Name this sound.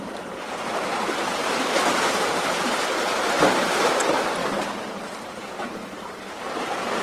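waves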